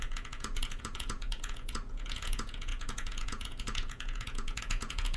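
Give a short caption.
Steady, fast typing on a custom mechanical keyboard built with Gateron Ink switches lubed with Krytox 205g0, a UHMWPE plate, a zekk.works Ogre case and GMK keycaps, with a couple of brief pauses.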